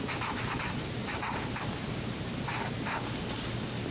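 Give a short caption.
Sharpie felt-tip marker writing on paper: a faint run of short strokes with brief pauses between them as an equation is written out.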